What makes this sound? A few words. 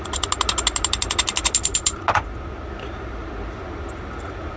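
metal parts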